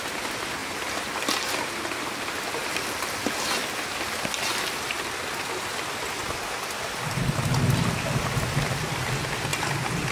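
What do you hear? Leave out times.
Taro stems and hilsa fish curry boiling and sizzling in a wok over a wood fire.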